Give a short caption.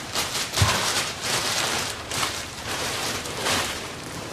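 Rustling and handling noise from furniture being shifted by hand.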